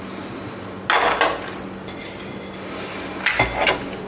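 A ceramic bowl knocking against a bamboo cutting board as a ball of dough is turned out of it. There are two sharp knocks about a second in and a quick cluster of knocks near the end.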